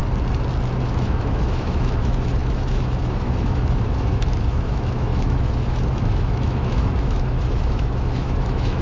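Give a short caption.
Steady road and engine noise inside a car cruising on a highway, a low, even drone of tyres and motor with a few faint ticks.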